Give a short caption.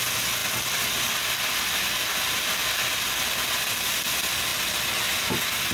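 Thinly sliced marinated beef sizzling steadily in a hot skillet as it is stir-fried, stirred through with a spatula.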